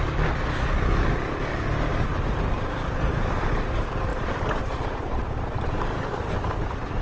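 KTM 390's single-cylinder engine running steadily as the motorcycle rides a gravel track, with wind noise on the helmet-mounted microphone. A short beep sounds near the end.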